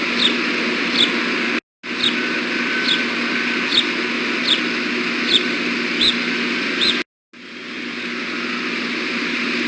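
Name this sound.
osprey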